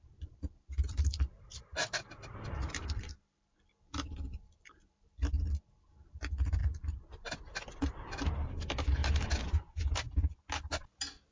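Hand-handling noise from reassembling a laptop: a Dell laptop battery being set into its bay, with many sharp plastic clicks and taps and low knocks and bumps, broken by a few short silent gaps.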